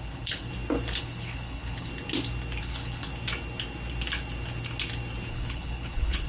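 Chewing a bite of milk chocolate bar, with scattered small clicks and crackles over a low steady hum.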